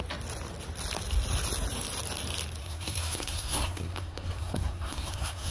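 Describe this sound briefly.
Fabric gazebo canopy rustling and crinkling as hands work its corner flap and strap onto the frame pole, with a few small clicks.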